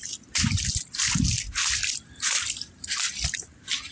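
Water sloshing and bubbling around the microphone in short, irregular bursts, about two a second.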